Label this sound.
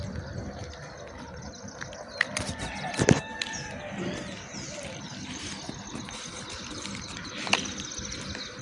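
rooster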